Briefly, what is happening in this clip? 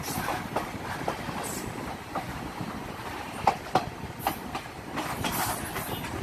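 Passenger train running on rails, a steady rumble of wheels on track with frequent short clacks as the wheels pass over rail joints.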